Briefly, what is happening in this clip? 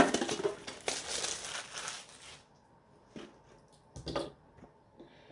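Plastic wrap and foil booster packs of a Yu-Gi-Oh! mega tin crinkling and tearing as they are handled and opened, in irregular bursts. A few sharp clacks of the metal tin come in between.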